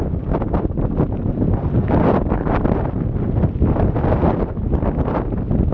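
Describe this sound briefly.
Loud wind noise buffeting the microphone of a camera carried on a moving mountain bike. Frequent short knocks and rattles come through from riding over a bumpy dirt and gravel track.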